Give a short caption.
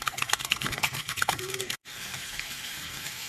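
Hot oil sizzling in a wok, heard across several short cuts.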